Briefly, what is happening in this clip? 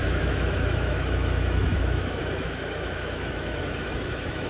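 Honda motor scooter's engine running while riding along a town street, with wind noise on the microphone.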